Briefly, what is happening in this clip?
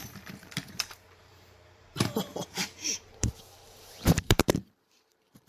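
Impact wrench run in short bursts on a wheel's lug nuts, with metallic clinks and rattles of nuts and socket in between.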